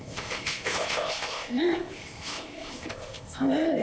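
A cloth rubbed in several strokes over a vinyl floor sheet, with voices talking in the background and a voice rising near the end.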